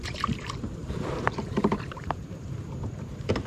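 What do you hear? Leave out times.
Scattered clicks and light knocks of hands and fishing gear being handled aboard a plastic fishing kayak, over a steady low rumble.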